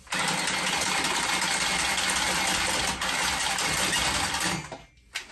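Handheld power saw cutting through a 2-inch steam main pipe, running for about four and a half seconds and then stopping abruptly.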